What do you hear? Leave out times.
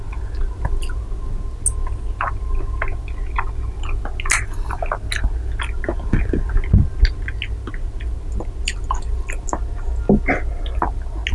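Close-miked chewing and wet mouth sounds from eating soft mango and dragon fruit jelly, with scattered small clicks and smacks, a few louder, over a steady low hum.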